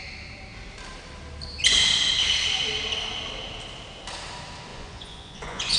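Badminton rally: rackets strike the shuttlecock about five times, one to two seconds apart, each a sharp hit that rings on in the hall. The loudest hit comes about one and a half seconds in.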